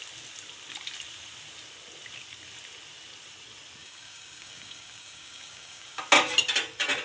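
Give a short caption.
Rings of yeast dough deep-frying in hot oil with a steady sizzle, a metal spoon basting oil over their tops and clinking lightly against the pan.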